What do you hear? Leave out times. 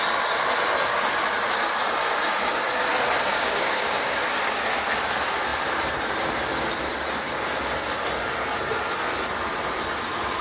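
Bing gauge 1 electric toy train running steadily on tinplate track.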